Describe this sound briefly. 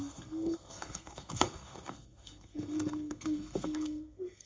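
Sharp clicks and knocks of small objects being handled and set down on a wooden desk, a dozen or so in quick succession, with a faint low hum between them.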